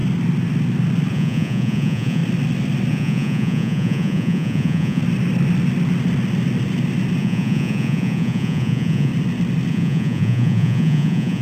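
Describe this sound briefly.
Steady drone of road traffic, a low rumble with a hiss over it and no distinct events.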